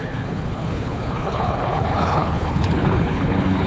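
A vehicle engine running steadily with a low rumble, getting a little louder in the middle.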